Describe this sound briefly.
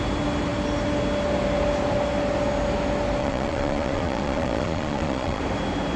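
Running sound inside a JR 701 series electric train car in motion: a steady rumble of the wheels on the rails.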